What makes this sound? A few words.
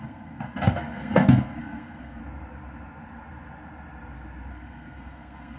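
knocks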